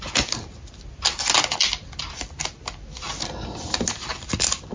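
Trading card slid into a soft plastic penny sleeve: faint crinkling of the thin plastic with irregular light ticks and taps, a cluster of sharper ticks about one and a half seconds in.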